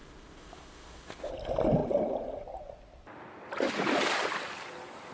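Water sloshing and gurgling around a striped bass held in the shallows, with a loud slosh about two seconds in. About four seconds in comes a big splash as the released fish kicks away at the surface.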